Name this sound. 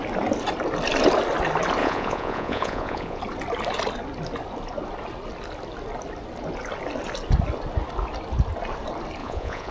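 water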